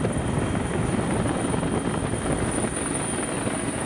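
Military helicopter heard from inside the cabin with the side door open: a steady, dense rotor and engine noise with a thin high whine running through it.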